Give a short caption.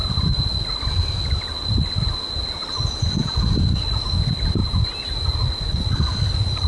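Wreathed hornbill feeding at its nest hole: a run of short, irregular low clucks. Faint chirps from small birds and a steady high tone sit behind them.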